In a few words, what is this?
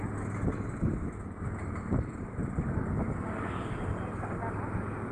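vehicle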